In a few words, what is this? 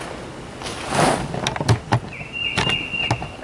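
rooster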